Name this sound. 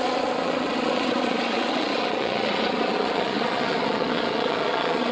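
engine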